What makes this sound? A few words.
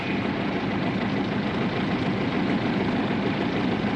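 tractor engine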